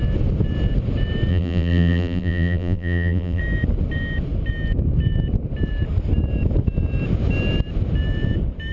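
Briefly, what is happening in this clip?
Paragliding variometer sounding its climb tone.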